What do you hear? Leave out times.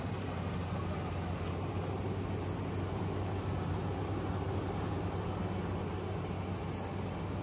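Bimo Extreme rice combine harvester running steadily under load as it cuts and threshes ripe rice: its engine drone with a constant low hum, and the header and threshing works turning.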